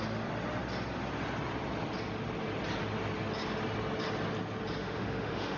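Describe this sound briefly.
Diesel engine of a Hitachi Zaxis high-reach demolition excavator running under hydraulic load, its revs stepping up and easing back as the boom works.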